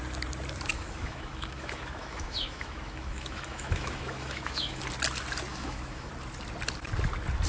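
Small waves lapping at a rocky lakeshore with wind on the microphone, and a bird giving a short, falling chirp four times, every two to three seconds.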